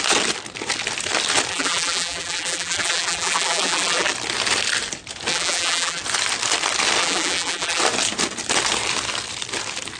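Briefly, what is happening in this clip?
Foil wrappers of Panini Prizm card packs being torn open and crinkled while the cards are handled, a steady crackling with frequent sharper rips.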